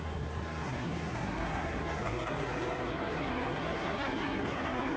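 Jet noise from a three-ship formation flyby: a Gulfstream III business jet flanked by F-15 and F/A-18 fighters. It is a broad rushing sound that swells from about half a second in as the formation passes close.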